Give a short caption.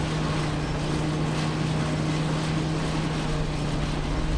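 Diesel engines of Caterpillar D8K crawler dozers working earth, a loud, steady drone at an even pitch.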